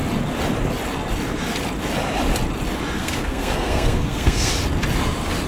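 Wind blowing across the camera microphone, a steady low rumbling noise.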